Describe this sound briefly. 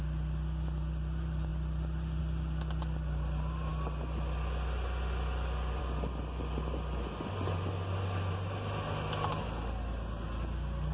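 A 1973 Porsche 911S's 2.4-litre air-cooled flat-six on Weber carburettors idling as it warms up after a cold start.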